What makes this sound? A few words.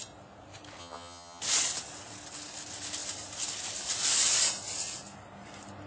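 whisk broom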